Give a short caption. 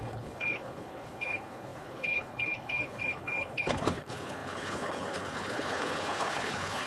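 Toyota Tundra pickup reversing.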